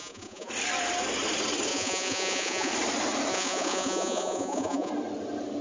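A motorcycle passing close by, its small engine rattling loudly for a few seconds and then fading as it goes away.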